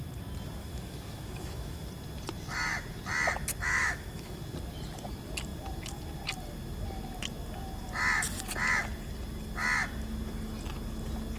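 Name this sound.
crow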